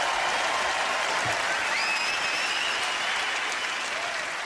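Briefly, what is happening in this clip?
Large concert audience applauding.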